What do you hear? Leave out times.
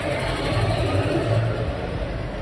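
Volvo FH lorry's diesel engine running as it passes close alongside, heard from inside a car.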